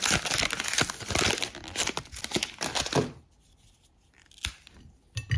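Chocolate block's foil inner wrapper being torn open and crinkled, a dense crackling for about three and a half seconds, then a few faint clicks.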